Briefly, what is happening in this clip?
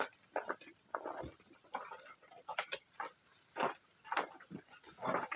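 Steady high-pitched insect drone.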